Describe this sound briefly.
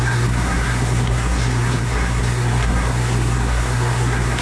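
Steady low hum.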